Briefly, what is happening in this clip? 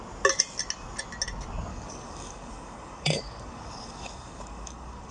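Clinks and knocks from a drinks bottle being handled.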